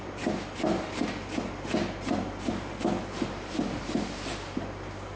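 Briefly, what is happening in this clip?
Chef's knife chopping green bell pepper on a plastic cutting board.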